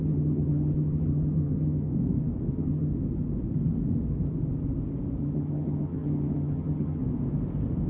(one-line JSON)
{"title": "港南風景區, Xiangshan Dist., Hsinchu City - Sound of the waves and fighters", "date": "2017-09-21 08:39:00", "description": "Sound of the waves, There are fighters taking off in the distance, Zoom H2n MS+XY", "latitude": "24.82", "longitude": "120.91", "altitude": "6", "timezone": "Asia/Taipei"}